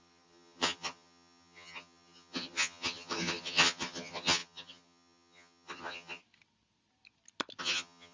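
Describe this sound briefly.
Computer keyboard typing: several short runs of keystrokes with pauses between them.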